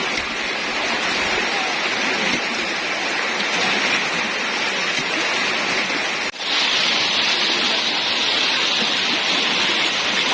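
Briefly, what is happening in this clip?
Floodwater rushing steadily through a narrow channel, with a few small knocks and splashes.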